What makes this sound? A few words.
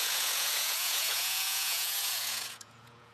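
chainsaw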